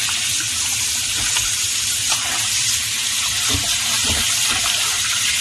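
Tap water running steadily into a plastic basin while hands scrub and rub a flour-coated octopus in the water, with small splashes and a brief tick about two seconds in.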